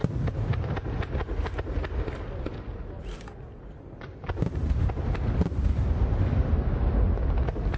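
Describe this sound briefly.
Aerial fireworks display: a rapid string of sharp bangs from bursting shells over a continuous low rumble.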